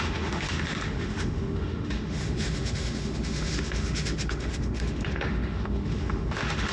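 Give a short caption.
Dry salad-dressing mix packet crinkling and rustling as it is opened and emptied.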